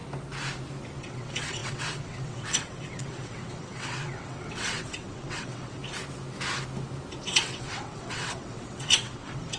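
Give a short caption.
Hand tap cutting threads into a drilled pin hole in a coolant fitting, turned by a T-handle tap wrench.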